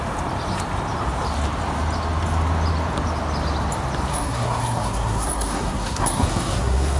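Irish Setter puppies scampering and tussling in grass: light rustling with small scattered clicks and a low rumble that swells twice. Faint short high chirps come now and then.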